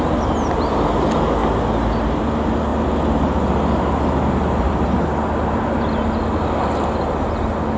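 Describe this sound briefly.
Single-engine Piper PA-28-180 Cherokee's four-cylinder piston engine and propeller droning steadily as the light aircraft flies past.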